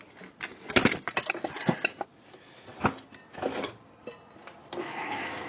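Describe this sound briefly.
Handling noise as a hand-held camera is moved and set down low beside a car's rear drum brake.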